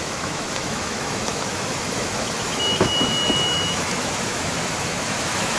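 Small rocky stream rushing over stones, growing louder toward the end. About two and a half seconds in, a single steady high beep lasting about a second, the Beep Mat detector's signal tone.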